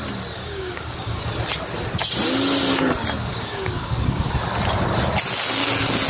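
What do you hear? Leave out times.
Electric pressure washer: two brief spurts as the motor spins up and down.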